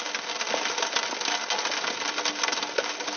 Sound effects > Natural elements and explosions
Snow/Sleet on Glass Pane - Contact Mic
Slapped my (Metal Marshmallow) contact mic onto a pane of glass and laid it in the yard to catch the snow/sleet. Recorded into a Zoom F3.
ambience, ambient, asmr, contact, crackle, f3, glass, marshmallow, metal, mic, pop, sleet, snow, texture, winter, zoom